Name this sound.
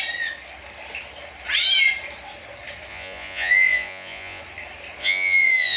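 leafbird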